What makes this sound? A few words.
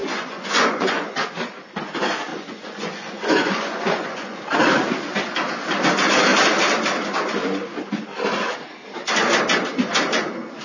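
wire cage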